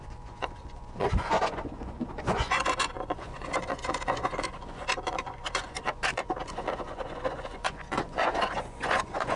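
Irregular small metal clicks, taps and short scrapes as a screwdriver works on the aluminium chassis of a Tektronix PS503A power-supply plug-in being taken apart and the module is handled.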